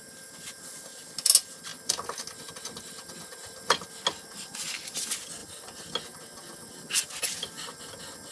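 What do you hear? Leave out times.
Hand tools at work on a car's front wheel hub during a wheel-stud swap.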